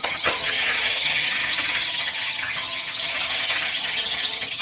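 Peeled hard-boiled eggs sizzling in hot mustard oil in a steel kadai: a steady, loud frying hiss that swells about a second in as more eggs go into the oil.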